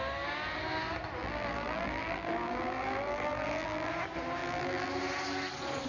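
A race car's engine accelerating hard down a drag strip, its pitch climbing steadily and dropping back at gear changes about a second and four seconds in.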